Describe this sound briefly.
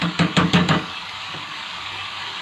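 Water with sautéed garlic and spices sizzling and bubbling steadily in a nonstick frying pan, stirred with a spatula.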